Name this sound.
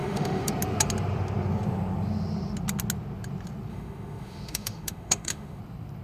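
ratchet wrench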